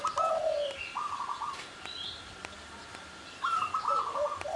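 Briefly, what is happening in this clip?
Caged zebra dove (perkutut) and spotted dove (tekukur) cooing in repeated short stuttering phrases, with faint higher bird chirps between them.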